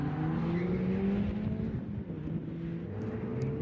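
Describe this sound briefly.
Peugeot 306 hatchback's engine being driven hard on a race track, revving up and dropping back again and again through gear changes and corners, with tyres squealing at times.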